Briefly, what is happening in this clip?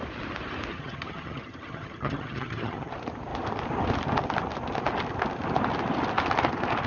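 Rough storm surf breaking on a sandy beach, a continuous noisy wash with gusty wind rumbling and crackling on the microphone.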